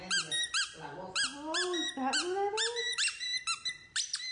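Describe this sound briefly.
Squeaker inside a small plush stingray toy squeezed over and over.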